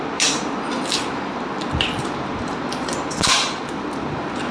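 Plastic parcel wrapping being torn open and handled by hand: a few short crackles and snaps, the loudest a sharp crack about three and a half seconds in.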